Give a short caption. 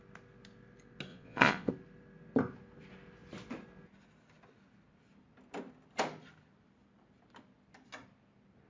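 Scattered clicks and knocks of plastic and metal parts as a Xerox WorkCentre copier's fuser and transfer belt unit are unlatched and handled.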